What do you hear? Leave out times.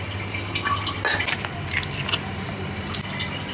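A few sharp clicks and taps of a metal spoon against the pan of curry, four in all.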